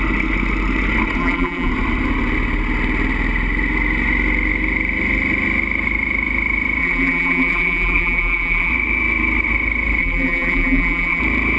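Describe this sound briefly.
Motorcycle engine running under steady riding with heavy wind rush, heard from the moving bike; the engine note rises and falls slowly as the throttle changes through a string of curves.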